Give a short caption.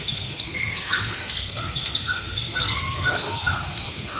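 Wild birds calling and chirping in the trees: scattered runs of quick repeated notes and a few sliding calls. Underneath, a steady, fast, high-pitched pulsing chirr goes on without a break.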